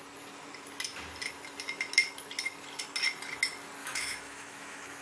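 A run of light clinks and knocks as a spatula hits a glass bowl and a cooking pan while tamarind water is tipped and scraped into the pan of chicken.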